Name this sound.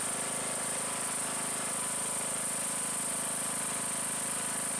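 lawn tractor engine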